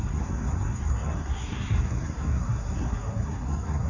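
Steady, high-pitched insect chirring, with a low, uneven rumble underneath.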